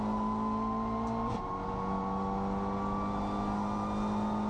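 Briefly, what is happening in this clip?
Turbocharged Volkswagen Polo race car engine at racing speed, heard from inside the stripped cabin. Its note climbs steadily along the straights and drops several times under braking for corners.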